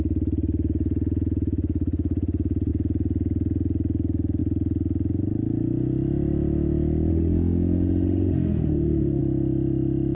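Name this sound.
ATV engine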